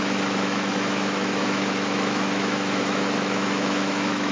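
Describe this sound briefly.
Briggs & Stratton 675EXi single-cylinder lawn mower engine running steadily at a constant speed, with an even, unchanging hum.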